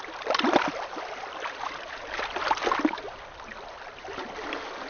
Norrmjöle klappuden rocks. Sea on rocks.
Sea lapping against rocks on coastline.
Umeå, Sweden, 17 June 2011